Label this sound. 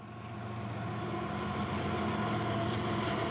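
engine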